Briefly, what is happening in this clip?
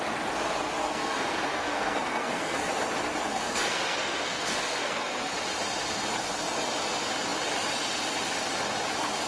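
Steady mechanical running noise of a large lathe turning a long, heavy steel workpiece fitted with big steel rings, a continuous rumble and rattle without a break.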